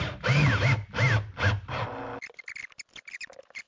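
Four short whirring bursts, each rising and falling in pitch, then lighter rubbing, squeaks and clicks from about two and a half seconds in as a hand works the new foam surround of a vintage Cerwin Vega woofer.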